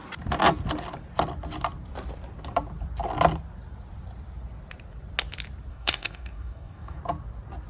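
Scattered sharp clicks and knocks of hard plastic and metal being handled: the fittings of a Paseco Sunset kerosene heater and the cap of a plastic jerry can being worked to refuel the heater. A sharp knock opens it, over a low steady rumble.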